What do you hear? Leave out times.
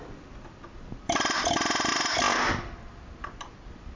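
Air chisel hammering a chisel bit against a seized, rounded-out Allen bolt in the water pump pulley, to shock it loose and turn it. It goes in four loud bursts of rapid hammering.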